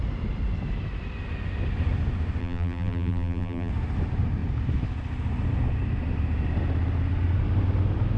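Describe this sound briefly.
Motorcycle ride heard from a helmet-mounted camera: a steady low rumble of wind buffeting the microphone over the bike's running engine, whose pitch rises and falls.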